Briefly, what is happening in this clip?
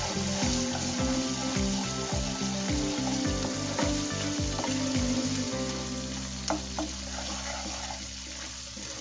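Spiced masala paste sizzling in oil in a kadai while a spatula stirs and scrapes it, with a few sharp scraping clicks. The gravy is being fried down (koshano) until cooked through.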